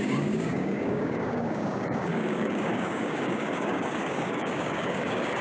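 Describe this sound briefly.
Loud, steady wind rushing over a car-mounted camera as a Tesla Model 3 accelerates hard down a drag strip.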